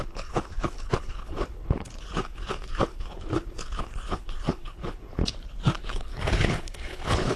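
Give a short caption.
A chunk of frozen pink ice cake being bitten and chewed: a dense, irregular run of sharp crunches and cracks as the ice breaks between the teeth.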